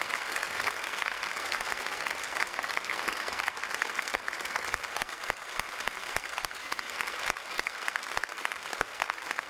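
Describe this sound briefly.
Audience applauding, a dense steady patter of many hands clapping.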